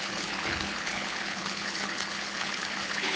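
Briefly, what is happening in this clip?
Sole fish fillets shallow-frying in oil in a nonstick pan.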